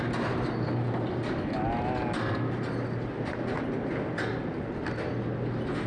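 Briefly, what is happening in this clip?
Egg grading machine running.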